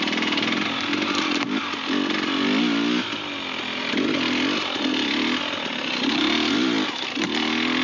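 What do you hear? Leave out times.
Husqvarna TX300i two-stroke enduro motorcycle engine revving in short, repeated bursts of throttle.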